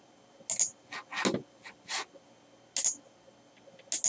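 Irregular sharp clicks of keys being pressed, some in quick pairs, one with a duller thud, as the camera's focus is adjusted.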